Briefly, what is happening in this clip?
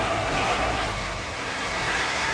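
1992 Corvette V8 engine revved up from idle and held steady near 3000 rpm, let back down.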